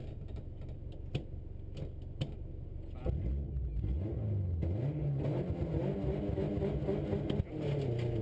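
Subaru rally car's flat-four engine idling at a stage start, then revved and held at higher revs from about three seconds in during the countdown. About seven and a half seconds in it launches, with the revs dipping and then climbing as the car pulls away. A few sharp clicks sound over the idle.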